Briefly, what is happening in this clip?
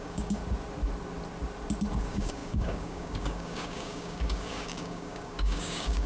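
Computer keyboard typing: a handful of scattered keystrokes in short runs, some with a dull low thud, as a short number is keyed in.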